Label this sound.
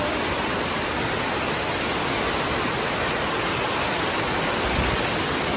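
creek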